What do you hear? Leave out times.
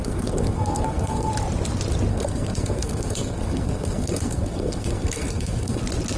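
Layered forest ambience of a bubbling cauldron.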